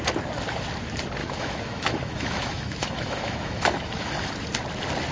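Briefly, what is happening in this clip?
Kayak paddling on open water.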